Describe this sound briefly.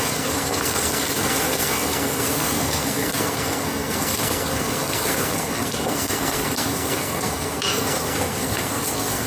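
Chicken curry in ghee masala simmering and bubbling in a steel pot while a spoon stirs it, with a steady hum underneath.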